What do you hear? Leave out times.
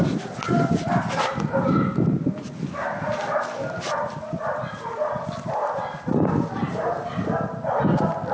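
Dogs barking over and over, short overlapping barks throughout.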